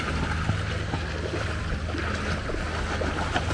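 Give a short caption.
A steady low hum with light splashing of shallow sea water.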